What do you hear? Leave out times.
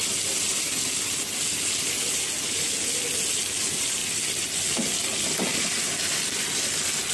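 Raw chicken pieces sizzling as they fry in cooked-down spice paste in a metal karahi, the first stage of browning the meat in the masala. A spatula stirs and scrapes against the pan.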